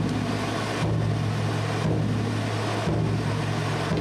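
Hand-held tezutsu tube firework spraying a column of sparks: a loud, steady rushing with a low hum, its texture shifting about once a second.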